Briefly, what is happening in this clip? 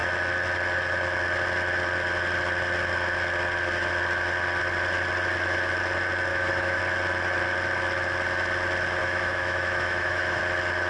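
Paramotor engine and propeller running steadily in flight, a loud, even drone with a strong high whine.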